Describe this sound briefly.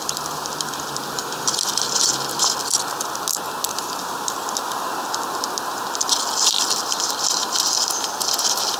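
Eurasian red squirrel cracking open and chewing sunflower seeds.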